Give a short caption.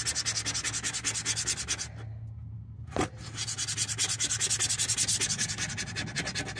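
A scraper blade rubbed over the sink top in quick back-and-forth strokes, cleaning old residue from around the empty faucet holes.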